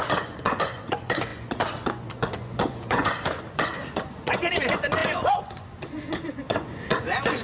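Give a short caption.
Hammers driving nails into wooden boards.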